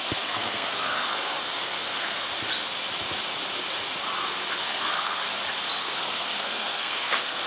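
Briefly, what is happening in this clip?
Steady high hiss of outdoor ambience.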